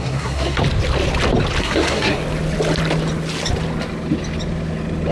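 Small fishing boat on the water, its motor humming steadily at a low pitch while water splashes along the hull, with irregular knocks and some wind on the microphone.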